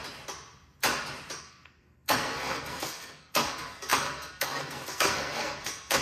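Ford V8's starter motor bumped over in about a dozen short bursts from a remote starter switch, one longer crank about two seconds in. The engine is being inched round to top dead center on cylinder number one's compression stroke.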